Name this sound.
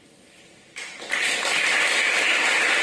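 applause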